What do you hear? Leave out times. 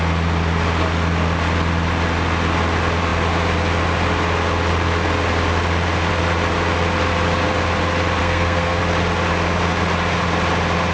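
Piper Tomahawk's four-cylinder Lycoming engine and propeller droning steadily, heard from inside the cockpit, with a steady low hum and a rushing haze above it.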